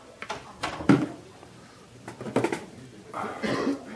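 Plastic containers and a bag being handled and set down on a metal table: a few knocks and rustles, the loudest about a second in.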